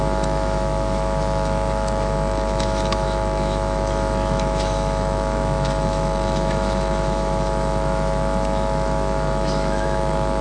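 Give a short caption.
Steady electrical hum and buzz, a stack of unchanging tones, with a few faint clicks scattered through it.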